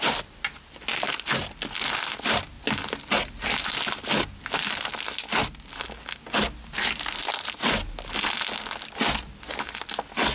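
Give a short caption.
Crunchy slime packed with red beads and sugar scrub being squeezed, pressed and stretched by hand, giving dense runs of short crunches and crackles in irregular clusters.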